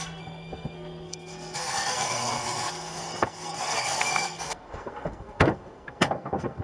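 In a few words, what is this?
angle grinder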